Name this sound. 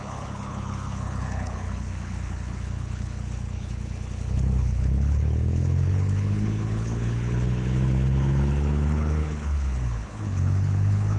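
engine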